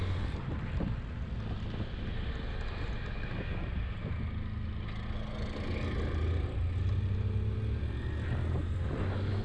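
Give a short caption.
Motorcycle engine running on the move, the throttle opening and easing off by turns, with wind and road noise over it.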